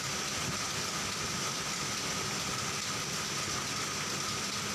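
Steady hiss and whir of running machinery in a knitting workshop, even in level throughout, with two constant whines on top, one mid-pitched and one high.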